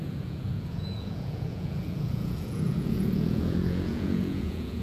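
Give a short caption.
City street traffic.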